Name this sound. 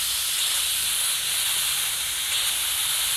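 compressed air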